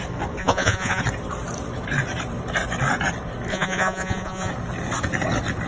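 French bulldogs play-fighting: their breathing and scuffling noises come in short, irregular bursts.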